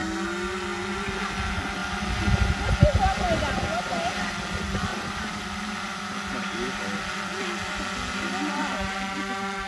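A steady hum with evenly spaced overtones, with faint voices over it and low rumbling knocks about two and a half seconds in.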